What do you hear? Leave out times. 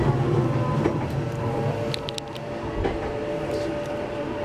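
Running sound heard inside a JR East E233-1000 series electric train car: wheels and track rumbling, with a few sharp rail-joint clicks. The steady whine of its Mitsubishi IGBT-VVVF inverter-driven traction motors runs underneath as the train nears its stop.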